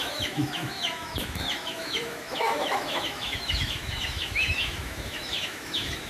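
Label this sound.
chick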